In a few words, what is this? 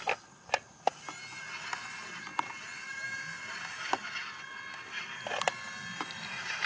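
RC truck motor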